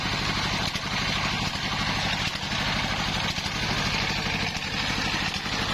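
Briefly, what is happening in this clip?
Engine of a home-built, belt-driven circular sawmill running steadily at a constant speed while the saw blade cuts through waru logs.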